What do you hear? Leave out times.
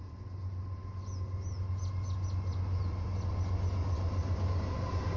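Container freight train passing at steady speed.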